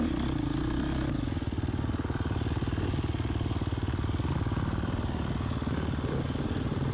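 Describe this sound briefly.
Enduro dirt bike engine running loud and continuous, its pitch rising and falling over and over as the throttle is opened and closed.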